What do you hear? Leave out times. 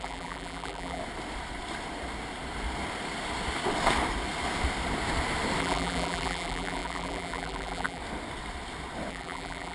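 River rapids rushing and splashing around a whitewater kayak as it paddles downstream, with the paddle blades dipping in now and then.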